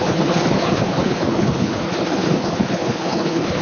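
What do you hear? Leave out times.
Rotor aircraft (a chopper) in flight, its rotors giving a steady drone with a constant high whine on top and a hum whose pitch wavers slightly as it manoeuvres.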